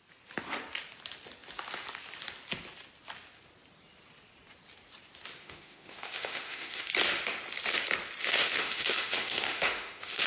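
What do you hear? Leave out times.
A padded plastic mailer bag crinkling and tearing as it is opened by hand, in quick crackly bursts, with a steadier rustle as the contents slide out.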